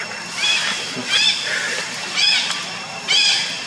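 Monkey calls: four short, high-pitched cries about a second apart, each rising then falling in pitch.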